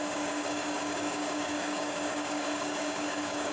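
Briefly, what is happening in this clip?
Vacuum motor running steadily: an even whoosh over a constant hum.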